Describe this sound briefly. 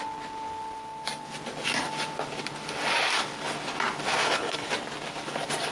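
A cardboard box being opened by hand and a fabric laundry bag slid out of it: rustling and scraping of cardboard and cloth with scattered sharp clicks and rubs.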